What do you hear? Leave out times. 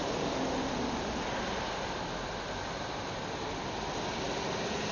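City street traffic on wet roads: a steady rushing noise that slowly swells and fades as vehicles pass.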